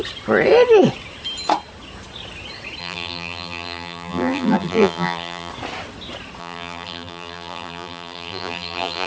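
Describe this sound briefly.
Wind chimes tinkling lightly on and off in the breeze, with a few sharp knocks and short wordless vocal sounds.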